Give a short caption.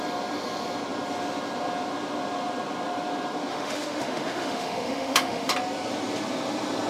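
TOPBULL 3000 W inverter's cooling fans running steadily under a near-full load of about 2,860 W, with a faint thin whine.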